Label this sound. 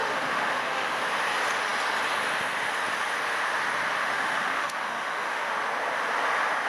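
excavator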